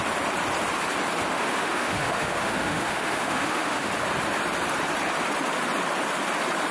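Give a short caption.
Steady outdoor rushing ambience.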